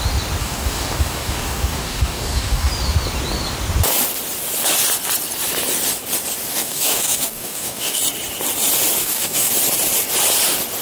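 Wind buffeting the microphone, with a few faint high bird chirps. About four seconds in, this cuts to close, irregular rustling and scuffing from hands-on work pitching a pup tent.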